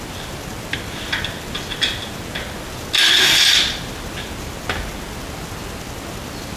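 Cordless DeWalt driver running in one short burst of under a second, about three seconds in, turning a fastener on the engine. Before it come a few light clicks of tools and small parts being handled, and one more click follows.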